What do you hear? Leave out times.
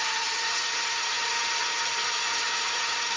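DeWalt electric drill running steadily at speed: a high motor whine over bright hiss with a lot of energy in the upper frequencies.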